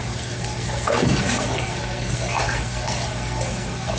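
Tambatinga fish splashing and gulping at the water surface as they take feed pellets, with one loud splash about a second in and smaller ones after it. A low steady hum runs underneath.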